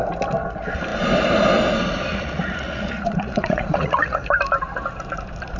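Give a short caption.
A scuba diver breathing through a regulator, heard underwater through a camera housing.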